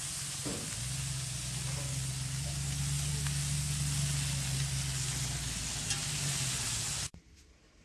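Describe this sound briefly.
Chicken tenders and a cast-iron skillet of green beans and peppers sizzling steadily on a gas grill, with a low rumble underneath.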